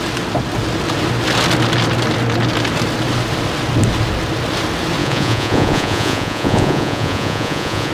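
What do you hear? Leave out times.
Heavy typhoon rain on a car's windscreen and body over the steady low hum of the engine and tyres, heard inside the cabin.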